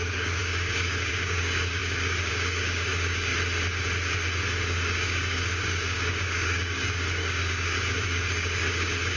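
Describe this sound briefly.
Van's RV-9A light aircraft's piston engine and propeller droning steadily in cruise flight, with a constant rush of airflow over an exterior-mounted camera.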